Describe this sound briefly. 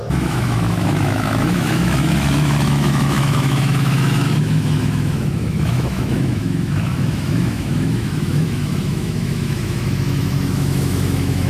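Vehicle engine running under way, its pitch rising and falling with acceleration and gear changes, heard from a motorcycle riding behind the trike.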